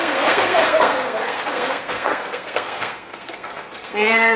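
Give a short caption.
Voices talking and exclaiming, with plastic markers rattling and clicking inside a paper bag as a hand stirs them.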